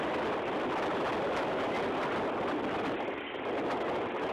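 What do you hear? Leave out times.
Motorboat under way across open water: a loud, steady rush of wind on the phone's microphone over the boat's engine and water noise.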